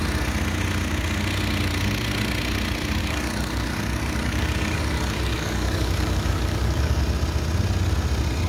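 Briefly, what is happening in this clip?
The engine of a GTFM 120 LE tow-behind ATV flail mower runs steadily, together with its spinning flail rotor, while a quad tows it through grass; the quad's engine runs underneath. The sound is loud and even throughout.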